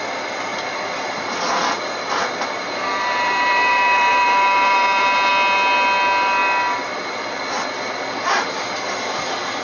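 A steady hiss with a few light knocks. About three seconds in, a sustained pitched tone with many overtones swells up, holds for about four seconds and fades away.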